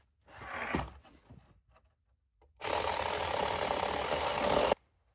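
Small cordless electric mini chainsaw with a 6-inch chain cutting through a dry, hard maple log: a steady cut of about two seconds that stops abruptly, with a shorter, quieter sound about a second in.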